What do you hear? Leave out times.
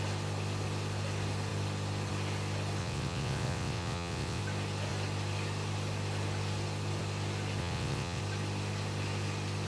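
Low, steady electrical hum from running aquarium equipment, under a faint even hiss.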